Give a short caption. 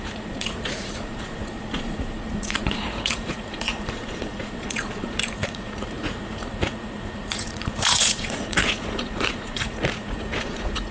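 Close-miked eating of golgappe (pani puri): crisp crunches as the thin fried shells crack in the mouth, amid wet chewing and smaller crackles.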